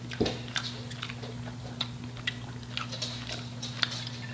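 Close-up chewing and biting of crispy fried chicken: small, irregular crunches and mouth clicks over a low steady hum.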